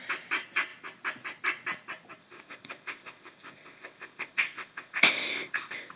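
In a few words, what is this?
dog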